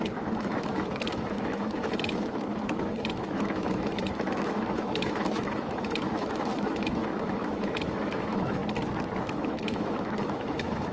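Mountain bike rolling along a dirt and gravel trail: steady tyre and wind noise, with frequent small clicks and rattles from the bike over the bumps.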